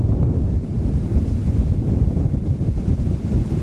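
Wind buffeting the microphone in a steady low rumble, over the running of a catamaran's twin outboard motors and the rush of its wake on the water.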